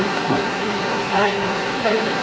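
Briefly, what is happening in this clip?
Electric stand mixer motor running at a steady speed, beating butter and sugar in its steel bowl.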